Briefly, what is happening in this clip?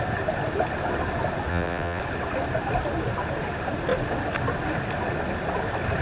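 Underwater reef ambience heard through a camera's waterproof housing: a steady muffled rushing, with faint scattered clicks.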